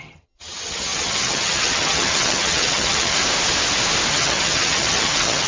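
After a brief silence, a steady hiss of television-style static fades in within about half a second and holds evenly.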